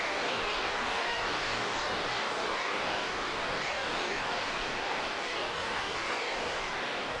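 The River Ogwen rushing over rocks and riffles: a steady, even rush of water.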